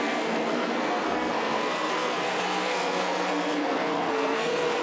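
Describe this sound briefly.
Several winged 410 sprint cars' V8 engines running hard around a dirt oval, their pitch rising and falling as they pass.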